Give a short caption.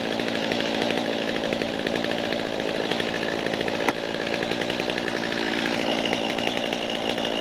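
A motor-driven machine running steadily at high speed.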